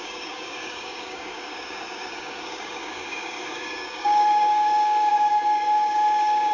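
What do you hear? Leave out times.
A standing locomotive giving a steady mechanical running hum and hiss.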